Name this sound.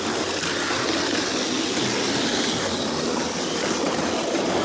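toy race car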